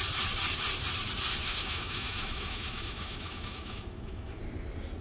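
Tray of square acrylic diamond-painting drills being shaken to settle them into grooved rows: a rapid, hissy rattle of many small plastic pieces that stops abruptly about four seconds in.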